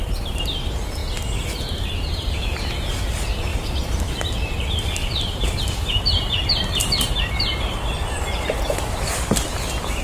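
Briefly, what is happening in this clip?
Small birds chirping and calling repeatedly in woodland, over a low steady background rumble.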